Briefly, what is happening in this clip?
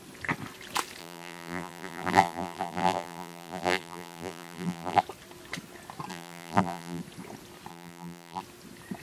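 Hands digging and groping in thick, wet mud.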